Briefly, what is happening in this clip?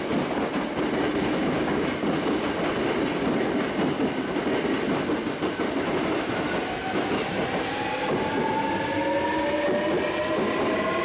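Hankyu electric train moving along the platform, with wheels clattering on the rails.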